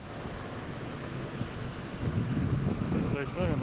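Wind buffeting the microphone: a steady, fluttering low rumble. A voice begins speaking near the end.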